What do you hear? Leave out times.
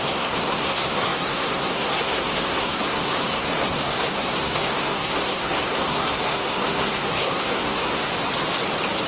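A steady, even hiss like rain, unchanging throughout, with a few faint taps.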